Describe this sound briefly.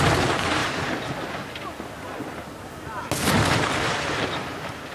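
Aerial firework shells bursting one after another, a dozen or more sharp bangs, some in quick pairs, each trailing off in a fading hiss as the stars burn out.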